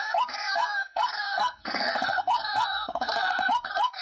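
White-breasted waterhen calling: a rapid, unbroken series of harsh croaking notes, about three a second, each hooking upward in pitch at its end.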